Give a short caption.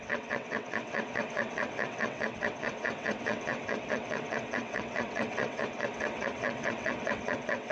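Milling machine cutting tooth slots into the rim of a metal disc with a spinning disc cutter.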